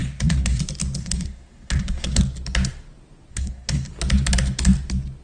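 Typing on a computer keyboard: quick runs of keystrokes in several bursts, with brief pauses between them.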